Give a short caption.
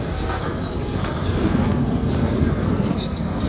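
Several small songbirds singing busily, in quick runs of high falling chirps, over a constant low rumble.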